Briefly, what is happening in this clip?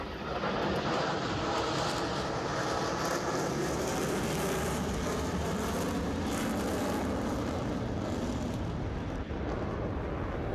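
Jet roar from the Blue Angels' four F/A-18 Super Hornets flying in formation, loud and steady.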